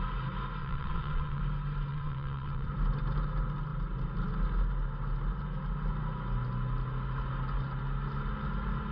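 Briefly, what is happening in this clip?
Off-road race vehicle's engine heard from inside the cockpit while driving hard on a dirt trail, its pitch stepping up and down several times as the revs change.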